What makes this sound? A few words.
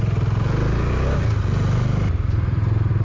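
motorcycle engine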